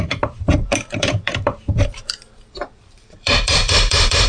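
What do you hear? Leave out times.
A wrench clicks on the nut of a crankshaft puller tool as it draws the aluminium engine case halves together, with a hammer tapping on the case in between. The taps help the countershaft through its bearing, where it is a little tight. The sound comes in short runs of rapid clicks, with single knocks in between.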